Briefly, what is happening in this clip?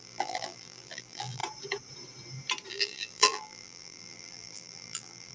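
Scattered clinks and knocks of a ceramic plate being handled and lifted out of an aluminium pressure cooker.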